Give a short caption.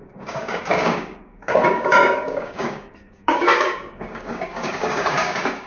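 Stainless steel bowls, plates and a colander clattering and clinking irregularly as they are stacked into a plastic dish basket to drain.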